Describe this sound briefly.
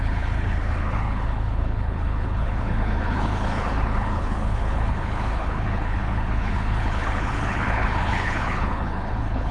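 Car cabin noise while driving: a steady low engine and road rumble.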